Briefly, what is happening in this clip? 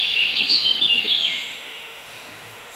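Many small birds chirping and twittering together in busy spells, with quieter gaps between, over a soft outdoor background.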